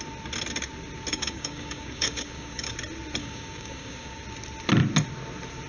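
Socket ratchet clicking in short bursts as a battery pan bolt is worked with a ratchet and extension. A single louder knock comes near the end.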